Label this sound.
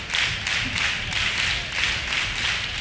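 clapping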